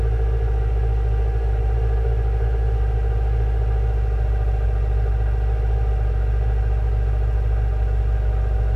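2017 Subaru WRX's turbocharged 2.0-litre flat-four idling steadily after a cold start, heard at the quad exhaust tips. It is a constant deep, even note that holds steady.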